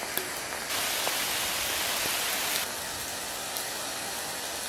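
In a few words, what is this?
rain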